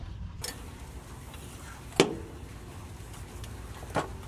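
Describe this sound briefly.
Hand tools working exhaust downpipe bolts with a long socket extension: scattered metallic clicks and clinks, with a few sharper knocks.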